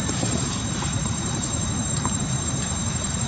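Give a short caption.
Steady high-pitched drone of an insect chorus over a low rumble of outdoor background noise. No monkey calls.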